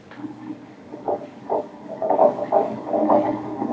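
A ring and a solid disk rolling along a lab benchtop: a faint, uneven rumble with small irregular knocks that grows louder about two seconds in.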